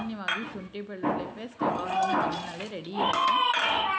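Steel clinking and rattling from a stainless-steel mixer-grinder jar filled with garlic cloves and ginger for a ginger-garlic paste, with a sharp click about half a second in. A voice talks low underneath, and a loud high-pitched cry rises and falls near the end.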